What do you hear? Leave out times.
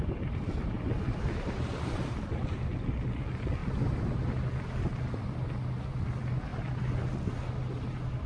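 Tour boat's engine running with a steady low hum, under heavy wind buffeting the microphone and the wash of water along the hull, with louder gusts now and then.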